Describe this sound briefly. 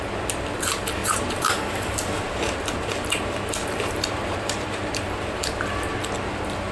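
Chewing and wet mouth clicks of someone eating rice and mutton curry by hand, with fingers squishing the rice into the curry.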